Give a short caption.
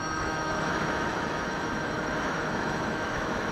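Bixler 2 RC plane's electric motor and propeller whining steadily at full power, picked up by a camera riding on the plane, with a constant rush of air past the airframe.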